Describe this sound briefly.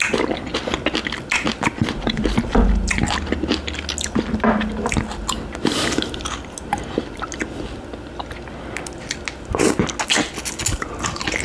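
Close-miked eating sounds.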